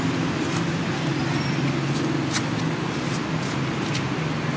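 Steady low engine hum running evenly throughout, with a few faint clicks over it.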